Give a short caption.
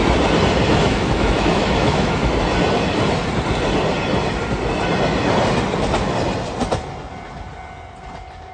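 Level crossing alarm ringing steadily while a six-car Kiha 261 series diesel limited express approaches with a growing rumble and rhythmic clatter of wheels on the rails.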